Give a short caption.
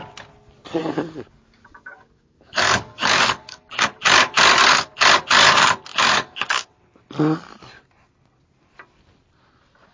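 Cordless impact wrench hammering on an exhaust downpipe bolt in a long run of short, loud trigger bursts.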